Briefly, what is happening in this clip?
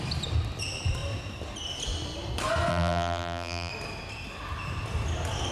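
Badminton players' court shoes squeaking in short, high-pitched squeals on a wooden gym floor during a doubles rally.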